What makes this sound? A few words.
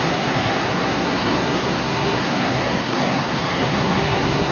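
rain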